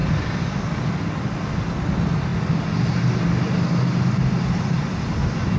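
Hv3 steam locomotive No. 995 standing under steam, giving a steady low hum, with a short hiss near the end.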